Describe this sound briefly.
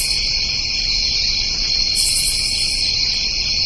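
Insect chorus, crickets by the sound of it, trilling steadily and high-pitched.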